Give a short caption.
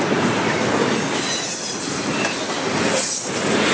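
A double-stack container freight train passing close by, its wheels rumbling and clacking over the rails with thin, high wheel squeals now and then.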